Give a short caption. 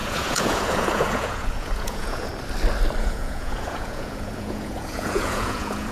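Wind buffeting the microphone over small waves lapping at the shoreline.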